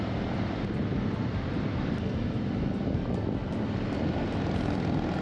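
Harley-Davidson motorcycle V-twin engine running with a steady, dense rumble.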